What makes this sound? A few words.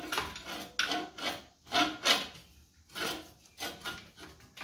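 reel mower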